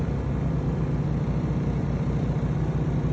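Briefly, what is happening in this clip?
Two Honda inverter generators running on house natural gas, a steady engine hum that changes speed as the electrical load of a heat gun and space heater changes.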